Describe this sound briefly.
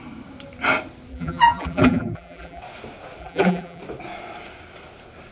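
Scattered knocks, thuds and rustling as a person moves about a small room and sits down at a desk.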